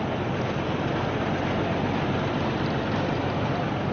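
Graham-Bradley tractor's engine running steadily as the tractor drives past close by.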